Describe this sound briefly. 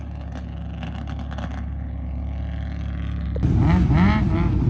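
Vehicle engines running loudly, one pulling away with its pitch falling.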